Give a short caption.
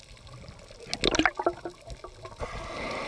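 Scuba diver's breathing through a regulator, heard underwater.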